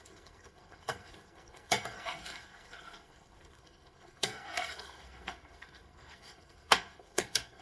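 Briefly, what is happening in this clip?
A utensil stirring and scraping chicken in a stainless steel frying pan, with irregular clinks against the pan. The yogurt just added is being worked into the frying chicken during the bhuna stage of a karahi.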